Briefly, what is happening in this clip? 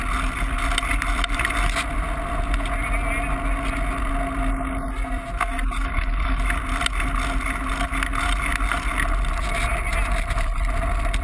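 Mountain bike coasting fast downhill on a rough lane, heard through a bike-mounted action camera: a steady, loud rush of wind on the microphone and tyre noise, with a constant low hum and many small rattles and clicks.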